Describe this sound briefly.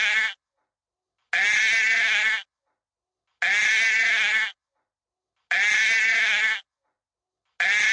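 Sheep bleating.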